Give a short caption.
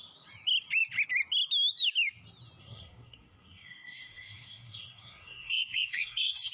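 Oriental magpie-robin (kacer) singing.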